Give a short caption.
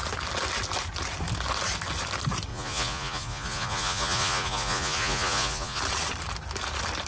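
Packaging being unwrapped by hand: continuous crinkling and tearing with scattered sharp crackles.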